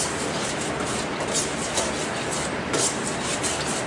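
A utensil scraping and clinking irregularly against a metal bowl while seasoned homemade butter is stirred, over a steady background noise.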